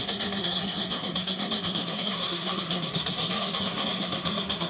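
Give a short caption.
Steam traction engines working hard under load, their exhaust chuffing up the smokestacks in a rapid, steady beat.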